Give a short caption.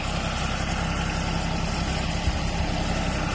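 John Deere 755 compact tractor's three-cylinder diesel engine running steadily as the tractor drives across grass.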